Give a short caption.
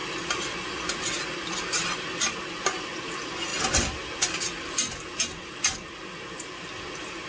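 Garlic, onion and ginger sautéing in hot oil in a stainless steel pot.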